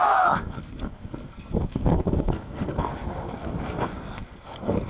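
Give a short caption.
Wind rumbling on the camera microphone while walking outdoors, with scattered knocks of handling.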